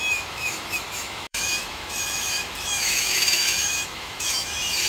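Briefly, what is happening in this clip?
Handheld electric rotary carving tool running with a steady high-pitched whine. Several times it gives louder rasping stretches as its bit cuts into the wood.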